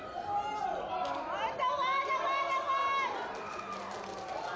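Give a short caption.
Voices shouting and calling out on a rugby field.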